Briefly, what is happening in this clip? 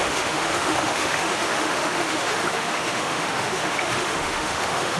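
Shallow stream water running over stones, heard close up as a steady, unbroken rush.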